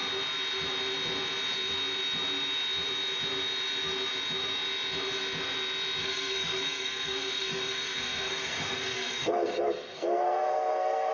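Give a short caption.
Narrow-gauge 2-8-2 steam locomotives standing and hissing steam steadily.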